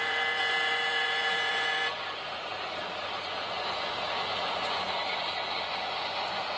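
Sound-equipped HO-scale Alco PA1 model diesel locomotive sounding a long multi-tone horn blast that cuts off about two seconds in, then a steady rumble of the train running.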